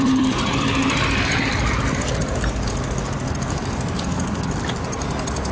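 A car passes on the adjacent street, its hiss falling in pitch over the first two seconds. Under it runs a steady low rumble of the bicycle rolling over the concrete sidewalk.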